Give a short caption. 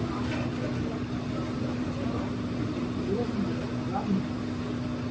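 Indistinct background chatter of voices over a steady low hum from an unseen machine.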